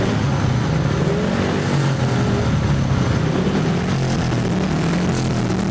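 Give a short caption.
Speedway bikes' single-cylinder methanol engines running, their pitch rising and falling as the throttles are blipped.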